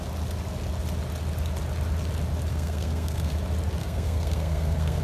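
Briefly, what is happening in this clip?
Alsthom diesel-electric locomotive approaching, its engine a steady low drone that grows slowly louder, over the even hiss of light rain.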